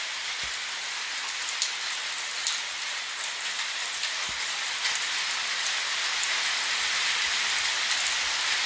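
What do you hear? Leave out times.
Steady rain falling on a yard, a continuous hiss with sharp ticks of single drops hitting nearby surfaces.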